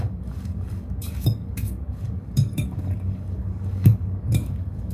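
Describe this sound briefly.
Metal fork clinking and scraping against a bowl as a leafy salad is tossed, in irregular taps with a few sharper clinks.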